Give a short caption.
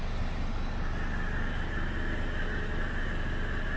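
Scania P360 tipper truck's diesel engine idling steadily.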